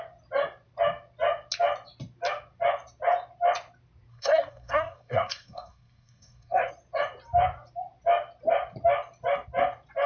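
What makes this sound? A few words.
dog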